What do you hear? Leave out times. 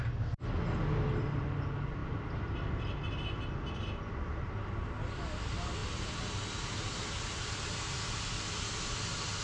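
A steady, low engine rumble from a vehicle running nearby.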